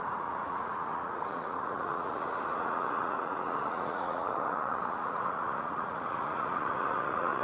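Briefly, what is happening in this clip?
Jet engines of a narrow-body airliner passing close by.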